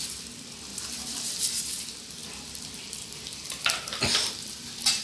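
Coriander seeds rattling as the last of a cupful pours into a lightly oiled pan, then a soft sizzle as they start to heat. A sharp knock about three and a half seconds in.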